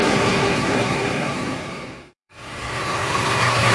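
Steady hum and hiss of swimming-pool plant-room machinery, pumps and pipework running, with a few steady tones in it. It fades out to a moment of silence a little past halfway and fades back in.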